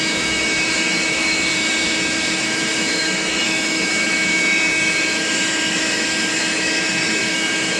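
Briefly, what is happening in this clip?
The oven's electric 'dragon's breath' blower running, forcing air into a burned-down charcoal fire to bring the heat back up: a steady whine over a rush of air.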